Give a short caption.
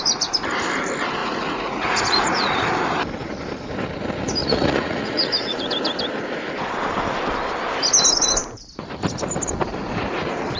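Small birds chirping and trilling again and again over the steady hiss of a handheld butane torch's flame.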